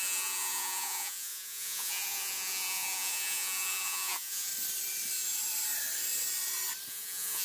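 Angle grinder with a tile-cutting disc slicing lengthwise along a PVC water pipe: a steady high whine over a grinding hiss, dipping briefly about a second in and again near the end.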